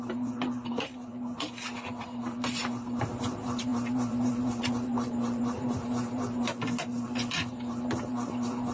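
Spoon and fork clicking and scraping against a plate, with chewing, many short irregular clinks over a steady low hum.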